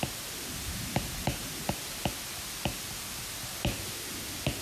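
Stylus tip tapping on a tablet's glass screen while handwriting: about eight sharp, irregular taps, the loudest a little under four seconds in.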